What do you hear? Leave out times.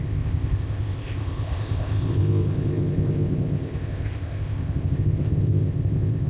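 A motor vehicle's engine running steadily, with low voices of people in the background.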